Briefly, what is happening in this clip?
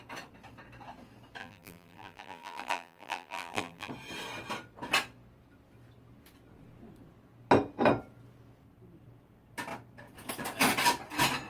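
Kitchen crockery and utensils being handled: ceramic plates and bowls clinking and clattering on the counter.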